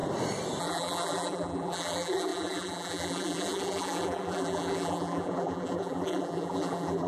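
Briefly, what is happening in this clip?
Heavy freight cars of an oversize-load train rolling across a steel girder trestle: a steady rumble and rattle of wheels on rail, with faint wheel squeals now and then.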